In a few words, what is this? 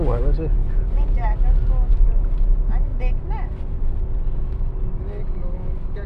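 car interior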